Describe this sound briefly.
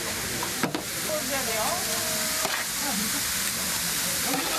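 Tteokgalbi, Korean minced-beef patties, sizzling steadily as they cook, with a few sharp clicks.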